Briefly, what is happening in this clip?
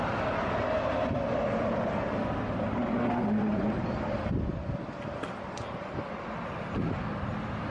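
Outdoor road-traffic noise with vehicles swelling past and fading, over a steady hum.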